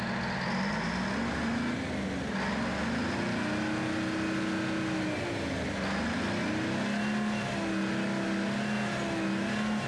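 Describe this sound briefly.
Detroit Diesel 12V71TT, a twin-turbo two-stroke V12 diesel, idling steadily.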